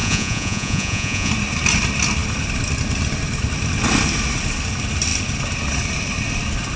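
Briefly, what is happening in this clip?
Harley-Davidson V-twin motorcycle engines idling, a steady, muffled low rumble, with a few faint knocks scattered through it.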